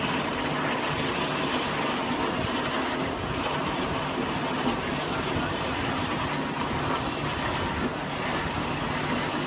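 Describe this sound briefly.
Tractor-driven two-row potato combine harvester running while it digs.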